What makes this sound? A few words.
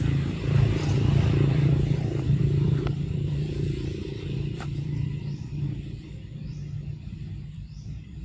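vehicle engine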